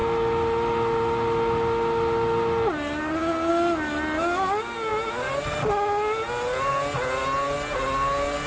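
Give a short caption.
Formula 1 2.4-litre V8 racing engines running on track.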